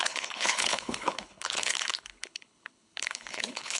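Crinkling and rustling of candy packaging as a box of marshmallow candies is opened by hand, with a short lull about two and a half seconds in, a single sharp click, then more crinkling.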